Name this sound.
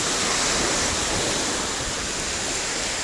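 waves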